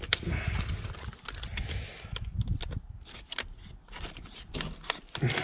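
Thick hard-plastic blister packaging of saw blades being pried and torn open by hand: an irregular run of sharp crackles and clicks.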